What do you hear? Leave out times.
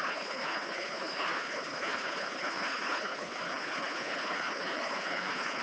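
Gas torch flame hissing steadily as it heats the hot cylinder of a home-built yoke-drive Stirling engine, with faint ticking from the running engine's mechanism underneath.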